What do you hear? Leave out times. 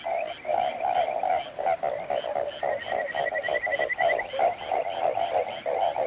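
A dense, steady chorus of rapid croaking calls.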